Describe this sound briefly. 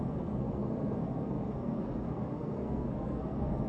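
Steady car engine and tyre noise heard inside the cabin while driving at speed: a low, even hum.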